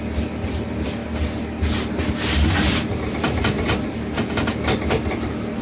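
Danish oil being rubbed into a carved apple-wood base with a hand-held applicator: a run of short scrubbing strokes on the wood, with one louder, longer scrub about halfway through.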